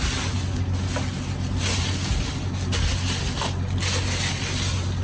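Thin black plastic bag crinkling and rustling as it is handled, in several uneven bouts, over a steady low hum.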